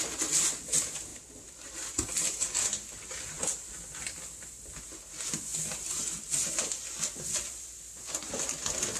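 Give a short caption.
Pine wood shavings and their plastic bag rustling and crinkling as the shavings are scooped out and poured into a wooden brooder crate as bedding.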